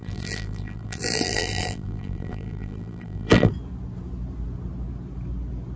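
A ceramic bowl set down on a wooden tray with one sharp knock a little under three and a half seconds in. Before it, a brief hissing noise lasts about a second.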